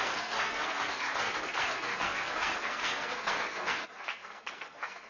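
Audience applauding, loud and dense for about four seconds, then thinning out and quieter.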